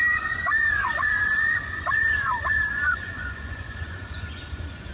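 A common loon calling across a lake: one long wavering call that swoops down and back up several times, trailing off after about three seconds, over a low steady hum.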